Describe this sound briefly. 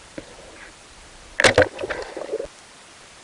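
Underwater sound.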